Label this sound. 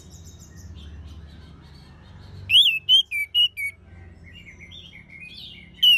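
thrush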